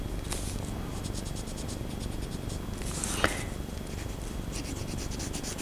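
White charcoal pencil scratching on a paper book page in quick short strokes, with one firmer stroke about three seconds in.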